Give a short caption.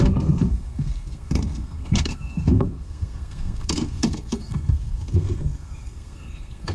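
Fishing rods and reels being handled and laid into an SUV's cargo area.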